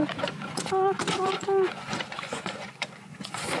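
A high-pitched voice making four short, even vocal sounds about a second in, over scattered light clicks and knocks.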